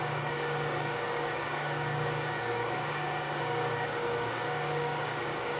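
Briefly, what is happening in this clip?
Apple Xserve server and Xserve RAID cooling fans running steadily: an even, loud whir with several steady whining tones on top and a low drone that pulses unevenly.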